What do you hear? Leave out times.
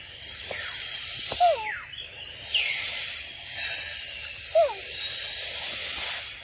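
Tropical forest ambience.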